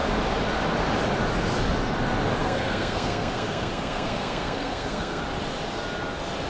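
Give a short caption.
Twin turbofan engines of a Boeing 777 at takeoff thrust, a steady roar that slowly fades as the airliner climbs away.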